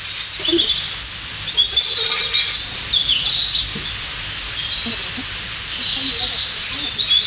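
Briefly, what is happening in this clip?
Recorded birdsong nature track: many small birds chirping in quick, overlapping calls over a steady background hiss.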